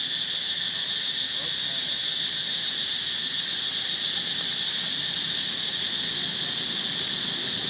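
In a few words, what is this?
insects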